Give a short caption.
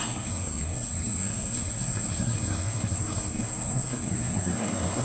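Outdoor ambience: a steady low rumble under a constant high-pitched insect drone.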